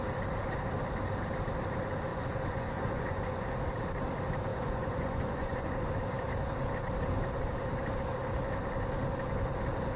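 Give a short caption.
Steady engine drone and road noise inside a vehicle's cab cruising at highway speed, with a constant hum over it.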